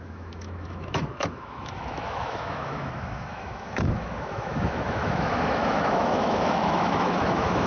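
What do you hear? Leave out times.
A car's body being handled: scattered light clicks.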